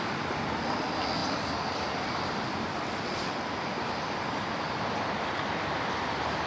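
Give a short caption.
Steady city road traffic noise, vehicles running along the street.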